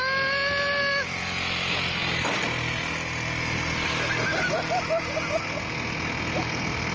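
Motorcycle engine running steadily under wind and road noise while riding. A long, high shout rises and holds for about a second near the start, and a single sharp knock comes near two and a half seconds in.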